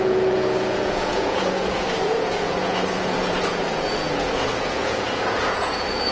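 Cabin sound of a New Flyer D40LF city bus under way: its Cummins ISL six-cylinder diesel and drivetrain run with a steady rumble and a whine that drifts slightly in pitch, over road noise.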